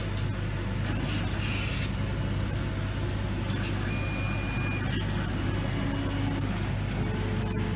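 Chinese CO2 laser cutter at work: a steady mechanical hum and rush, with several brief whines of differing pitch as the stepper motors drive the laser head along the cutting lines.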